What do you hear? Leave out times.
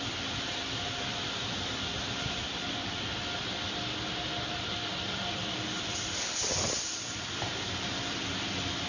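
Automatic tunnel car wash running: a steady rush of water spray and spinning brushes on the car body, under a faint hum of motors and pumps.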